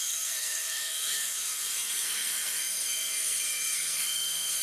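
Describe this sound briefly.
Corded circular saw spinning up and cutting steadily along a straight line through a clear plastic sheet.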